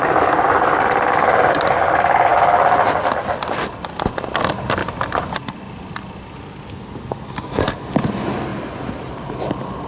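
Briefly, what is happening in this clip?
HO-scale model train, an EF81 electric locomotive hauling Koki 50000 flat wagons, running on sectional track.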